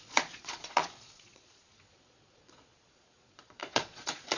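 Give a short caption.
Mini Phillips screwdriver clicking and scraping against the screws and plastic bottom cover of a laptop: a long run of light, sharp clicks and taps.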